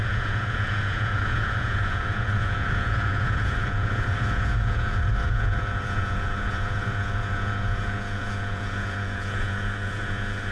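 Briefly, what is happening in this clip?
Bateau SK13 skiff under way through choppy water: a motor drones at a steady pitch over the rush and slap of water against the hull.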